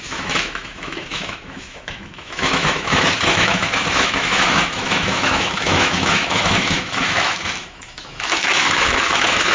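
Plastic blister packaging crinkling and small toy kitchen pieces clicking and clinking as they are handled and taken out of the pack. The handling is quieter at first, gets louder about two and a half seconds in, and pauses briefly near the end.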